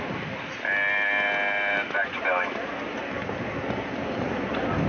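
A horse whinnying: one held, high call lasting about a second, broken off into two shorter calls. A low rumble comes right at the start.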